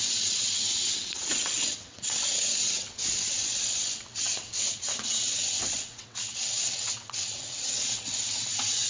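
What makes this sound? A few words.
RC car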